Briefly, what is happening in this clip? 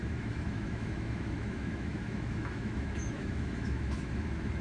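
Cabin noise inside a Boeing 777-300ER taxiing with its GE90-115B engines at idle: a steady low rumble with a thin, steady engine whine above it.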